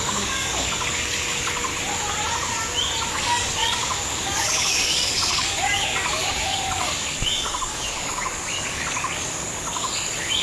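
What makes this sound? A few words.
chopping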